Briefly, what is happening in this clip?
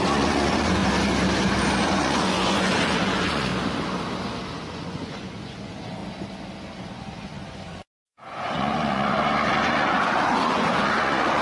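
Heavy diesel trucks running along a road, heard in three stretches, each broken off by a moment of silence.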